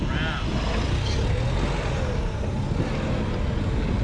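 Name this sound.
forklift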